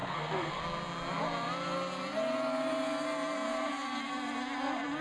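Several radio-controlled racing catamarans running at speed, their small engines whining steadily at different pitches that shift up and down as the boats race past.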